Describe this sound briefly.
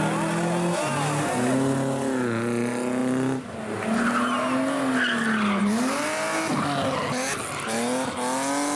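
Rally car engine revving hard, its note rising and falling over and over with throttle and gear changes, with tyres squealing.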